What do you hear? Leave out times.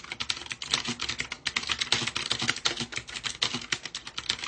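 Fast touch-typing at about 84 words per minute on a STOGA mechanical keyboard with round typewriter-style keycaps.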